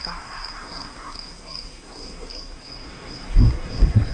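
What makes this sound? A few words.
cricket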